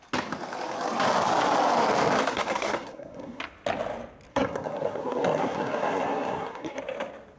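Skateboard popped onto a stone ledge with sharp clacks, then its metal truck grinding down the ledge in a long scrape lasting a couple of seconds. The same clacks and grind come again at about 4 to 7 seconds.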